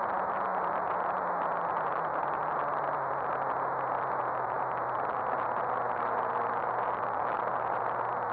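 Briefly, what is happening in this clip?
Suzuki GSX-R1000 K7's inline-four engine running on track under heavy wind rush.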